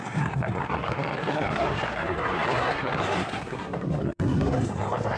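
Wind rushing over the microphone of a moving motorcycle, with a low rumble of the ride underneath. The sound breaks off abruptly about four seconds in and comes back with a louder gust.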